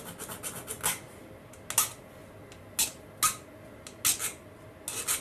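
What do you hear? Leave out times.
Small hand file rasping across the snipped end of a model wheelset's metal axle, deburring it so it fits the bearing.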